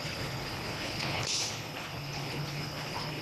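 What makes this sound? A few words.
cutlery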